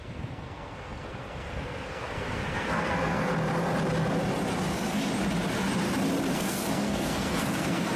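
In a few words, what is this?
freight train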